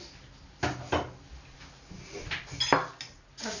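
A few sharp clinks and knocks of a bowl and metal spoon being moved and set down on a table, the loudest about three seconds in.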